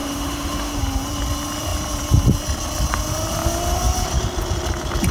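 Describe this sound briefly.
Electric scooter riding over block paving.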